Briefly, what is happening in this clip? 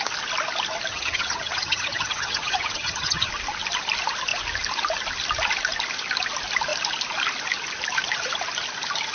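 Steady, faint trickling, water-like background noise with scattered small ticks.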